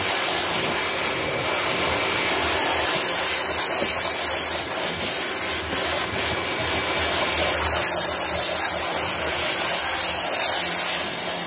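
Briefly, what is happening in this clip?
High-pressure water jet from a motorcycle-wash pressure washer hissing steadily as it blasts grime off a styrofoam hydroponic board.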